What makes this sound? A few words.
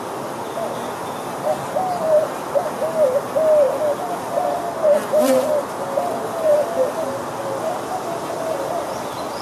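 honeybee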